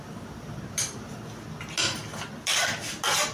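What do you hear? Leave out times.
A metal spoon scraping and clinking against a metal cooking pot as chicken curry is stirred, in irregular strokes.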